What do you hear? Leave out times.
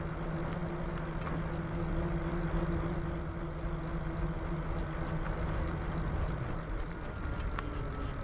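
Wind rushing over the action camera's microphone and tyres rolling on the trail while riding an electric bike, a steady noise with a deep rumble that shifts abruptly a few times.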